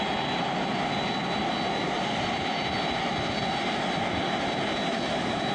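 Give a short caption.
Boeing 767-300ER's twin jet engines running at taxi power: a loud, steady rush with thin, steady high whines on top.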